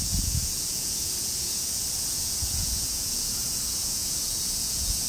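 Steady, high-pitched insect chorus, with faint low rumbles of wind on the microphone.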